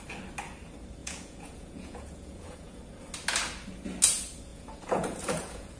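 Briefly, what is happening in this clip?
Clicks, taps and plastic knocks of hands working at a motorcycle battery in a Honda Beat scooter's under-seat battery compartment, undoing the terminals and freeing the old battery from its plastic tray.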